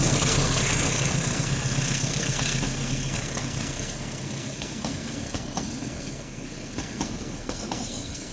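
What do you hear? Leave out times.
KAI CC206 diesel-electric locomotive approaching with a low engine drone that grows steadily louder.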